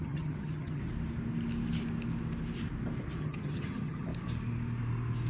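Steady low background hum and rumble with faint light clicks scattered through it. A low steady drone grows louder for about a second near the end.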